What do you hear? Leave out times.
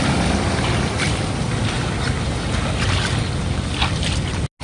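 Rainwater runoff rushing steadily along a street gutter.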